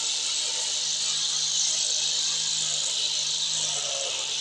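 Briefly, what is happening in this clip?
Brush cutter running at a steady speed as it cuts grass.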